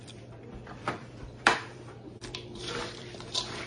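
Wooden spoon stirring a thick, wet hash brown and sour cream mixture in a stainless steel bowl: soft squishing with a few sharp knocks of the spoon or jug against the bowl, the loudest about halfway through.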